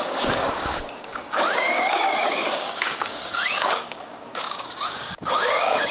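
Traxxas Rustler VXL RC truck's brushless electric motor whining up in pitch several times as the throttle is punched. Under it is a hiss of the tyres scrabbling through dirt and grass.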